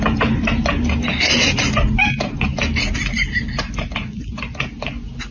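A cat at a window chattering: a rapid run of short clicks with a couple of brief chirping meows, fading toward the end.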